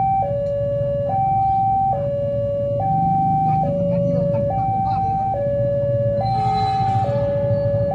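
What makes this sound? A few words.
level crossing alarm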